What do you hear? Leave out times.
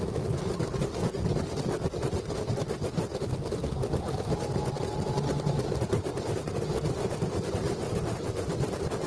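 Caterham Seven's 1.6-litre Ford Sigma four-cylinder engine pulling hard at speed, heard from inside the open cockpit.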